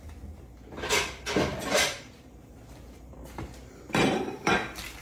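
Items being shifted on a kitchen counter with soft scrapes and rustles, then two sharp clacks about half a second apart near the end as a plate is set down on the stone countertop.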